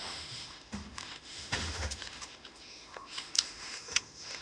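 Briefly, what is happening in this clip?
A person biting into and chewing crisp fresh plums, with irregular crunches and short clicks.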